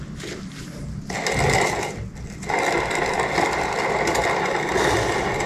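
Inline skate wheels spun by hand on their bearings: a steady mechanical whir with a high tone. It comes in about a second in, breaks off briefly, then resumes and keeps going. Faint handling clicks come before it.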